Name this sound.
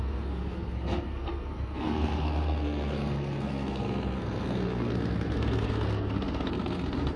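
truck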